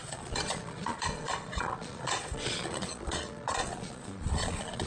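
Food bowls and cutlery clinking and knocking against each other, a quick, irregular run of sharp clinks as cat food is handled and served.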